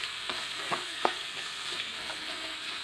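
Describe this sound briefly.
Sliced onions sizzling in hot oil in a nonstick kadai as they are sautéed, with a spatula scraping and knocking against the pan while stirring.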